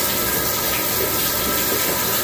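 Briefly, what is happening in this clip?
Steady rush of running bath water from a handheld shower sprayer as a Great Dane puppy is rinsed in the tub.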